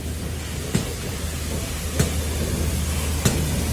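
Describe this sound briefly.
Steam train passing slowly, hauled by GWR 2800-class 2-8-0 No. 2857: a steady steam hiss over a low hum, with sharp clicks of the wheels over the rail joints.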